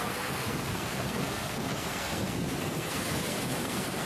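Small surf breaking and washing up a sandy beach, with wind buffeting the microphone, a steady rushing noise.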